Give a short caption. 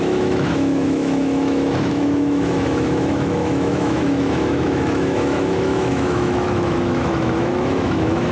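Chevy pickup truck's engine running under load as it pushes through deep floodwater, its pitch wavering up and down with the throttle, over the churn and splash of water around the wheels.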